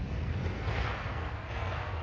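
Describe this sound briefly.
Jet airliner passing low on its landing approach.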